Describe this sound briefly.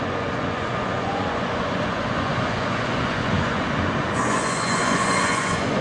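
Freightliner Class 66 diesel-electric locomotive, its two-stroke V12 engine running, hauling a long train of hopper wagons slowly over pointwork with steady rumbling from the wheels and rails.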